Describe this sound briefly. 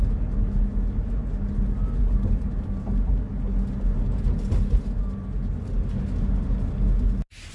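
Steady low rumble of a car's engine and road noise while driving.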